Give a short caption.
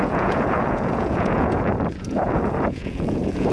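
Wind buffeting the microphone of a camera on a moving mountain bike, in loud gusts that rise and fall, over tyre noise and the bike rattling on a rough trail.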